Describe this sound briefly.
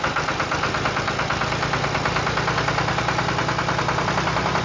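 Tractor engine idling with a steady, rapid chugging.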